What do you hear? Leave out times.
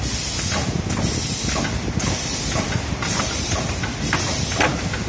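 Steady factory machinery noise with a high hiss that keeps cutting out briefly, and a few sharp knocks and clacks as a plastic radiator tank is handled and set onto a metal fixture.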